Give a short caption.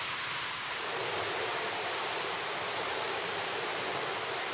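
Continuous splashing and churning of pool water from swimmers kicking and stroking freestyle, a steady wash of noise with no breaks.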